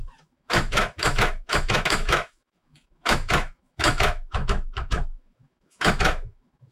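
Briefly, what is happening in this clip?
Clover 810S manual typewriter being typed on.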